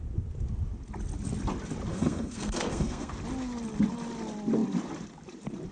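Wind buffeting the microphone over moving river water around a drift boat, with a few light knocks and a short wavering tone about three and a half seconds in.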